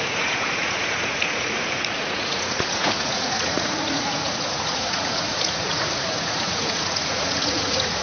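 Heavy rain falling on standing floodwater, a steady, even hiss.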